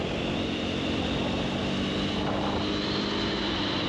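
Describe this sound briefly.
Motorcycle engine running under steady throttle while riding along a road, its note holding fairly even with small rises and falls, with wind rushing over the microphone.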